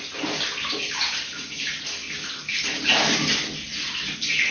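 Kitchen tap running into a stainless steel sink, with uneven splashing as things are scrubbed and rinsed under the stream.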